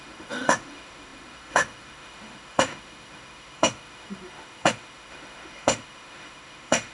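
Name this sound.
bellows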